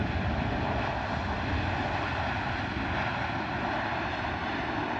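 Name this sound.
jet airliner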